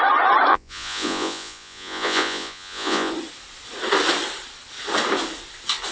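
A large cloth sheet being swung up and down, whooshing in rhythmic swells about once a second. Before that, a loud steady hiss cuts off sharply about half a second in.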